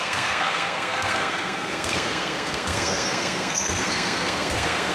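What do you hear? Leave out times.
Basketball game play on a wooden indoor court in a large hall: the ball bouncing repeatedly, with short high squeaks from players' sneakers on the floor. A commentator's voice comes in now and then.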